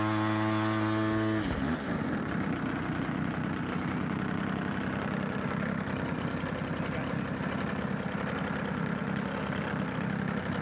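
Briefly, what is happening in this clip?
Desert Aircraft DA-120 two-stroke gas engine on a large RC aerobatic plane, running with its propeller at a steady idle.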